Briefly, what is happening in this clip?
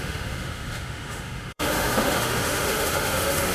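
Low street rumble of motorbike traffic.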